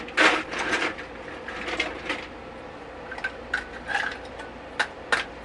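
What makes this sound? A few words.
ice cubes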